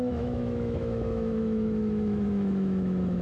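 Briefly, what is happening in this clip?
Yamaha R6 inline-four engine through a LeoVince full exhaust system, heard onboard. It rises and falls in pitch as the bike accelerates and slows, with brief sharp breaks at gear changes.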